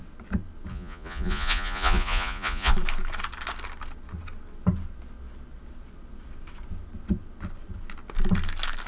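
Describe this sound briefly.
Trading cards being flipped and slid against one another in the hands, with bursts of papery rustling, two of them longer, and a few soft knocks on the table.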